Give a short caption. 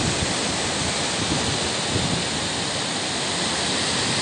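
Waterfall: water rushing steadily down a rock chute and splashing into a plunge pool.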